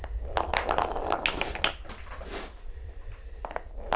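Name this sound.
marble run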